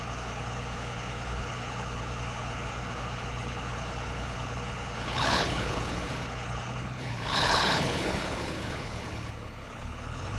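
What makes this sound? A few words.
cow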